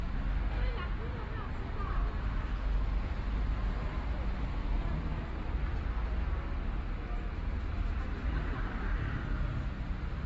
Walking on abandoned railroad tracks, Currently pedestrian trails, Dogs barking, Bicycle Sound, People walking, Binaural recordings, Zoom H4n+ Soundman OKM II ( SoundMap2014016 -23)
Taitung County, Taiwan, 16 January